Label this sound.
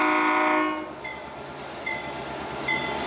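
train horn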